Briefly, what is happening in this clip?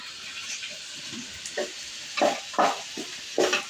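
Sliced onions frying in hot oil in a frying pan, with a steady sizzling hiss. A metal spoon stirs them, knocking and scraping against the pan in sharp clatters.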